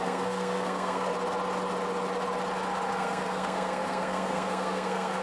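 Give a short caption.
Kubota ARN460 rice combine running steadily while harvesting, heard from inside the cab: the engine and threshing machinery make a loud, even drone with a higher whine that wavers slightly.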